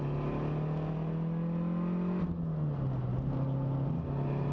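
Big-turbo Saab 9-5's 2.3-litre turbocharged four-cylinder heard from inside the cabin under hard acceleration. Its note climbs slowly for about two and a half seconds, falls back lower, then steps up again near the end.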